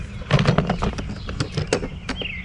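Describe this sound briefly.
Knocks and clatters of a black plastic storage box being carried, set down on the grass and opened, with birds chirping throughout.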